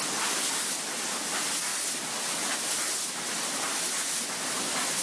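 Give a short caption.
Planeta sheetfed offset printing press, modified to print metal sheets, running.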